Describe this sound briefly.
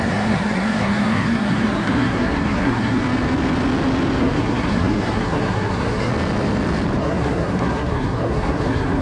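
USAC midget race car's engine at racing speed, heard onboard.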